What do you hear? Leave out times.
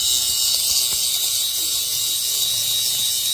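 Ardesto LSH-Y1 electric fabric shaver running with a steady high whir as its spinning blades are moved over knit fabric, shaving off pills.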